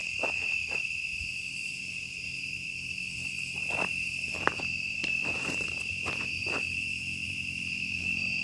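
Crickets chirring in a steady, unbroken high trill, with scattered faint clicks and snaps.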